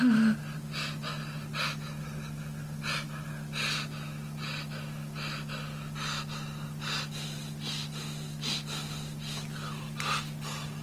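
A man breathing in short, quick gasps, about two to three a second, with one louder voiced gasp near the start, over a steady low hum.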